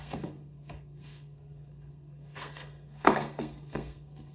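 Plastic dough scraper cutting through brioche dough onto a floured countertop, with short knocks against the counter: a soft one at the start, a sharp one a little over three seconds in, and two weaker ones just after.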